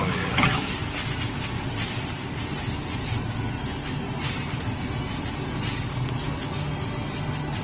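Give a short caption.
Beef strips and vegetables sizzling in a hot stainless-steel frying pan over a high gas flame, over a steady low rumble.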